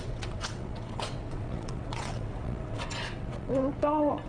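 Close-miked eating: scattered sharp clicks and crackles of chewing over a steady low hum. Near the end a woman exclaims "hot" (뜨거워) at a mouthful of hot food.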